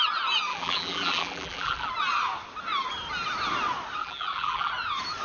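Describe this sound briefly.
A large flock of birds calling over one another, many short calls overlapping without a break.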